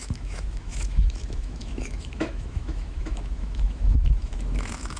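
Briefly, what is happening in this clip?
A cat chewing a whole small fish held in its paws, making a series of irregular wet crunches as it bites through the fish.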